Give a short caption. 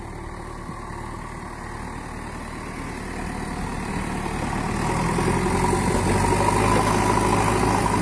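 JCB 3DX backhoe loader's diesel engine running.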